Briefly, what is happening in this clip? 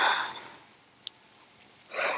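A woman's audible breaths.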